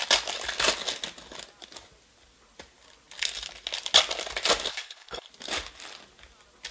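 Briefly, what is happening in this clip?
Foil wrappers of 2020 Panini Prizm Baseball card packs being torn open and crinkled by hand.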